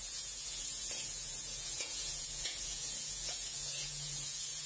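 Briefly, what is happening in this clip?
Beef adobo and bean sprouts sizzling steadily in a metal wok, with a metal ladle scraping and tapping against the pan now and then as they are stirred.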